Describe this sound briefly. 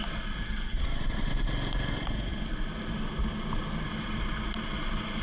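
Bajaj Pulsar NS200 motorcycle riding along at a steady pace: low engine rumble with road and wind noise on the microphone.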